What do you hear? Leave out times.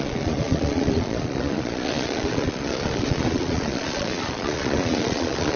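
Wind rumbling on the microphone over a steady low hum.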